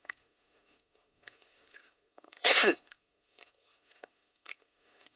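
A single short cough close to the microphone, about halfway through, with only faint scattered ticks around it.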